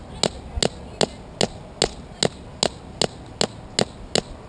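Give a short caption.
A TOPS XcEST Alpha fixed-blade knife used as a hammer, knocking on the top of a wooden stake to drive it into the ground.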